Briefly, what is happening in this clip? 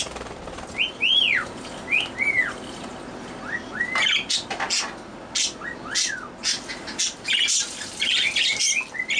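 Pet budgerigars chattering in their cage: a dense, continuous run of short chirps and squawks.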